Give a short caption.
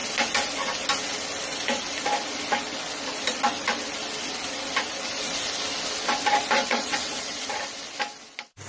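Chopped onions and tomatoes sizzling in a nonstick frying pan as a metal spatula stirs them, with frequent sharp clicks and scrapes of the spatula against the pan.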